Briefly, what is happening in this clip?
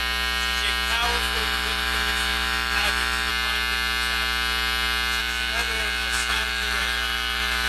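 Steady electrical mains hum with many overtones, filling the audio feed: a fault in the livestream's sound. A faint voice is just audible underneath it.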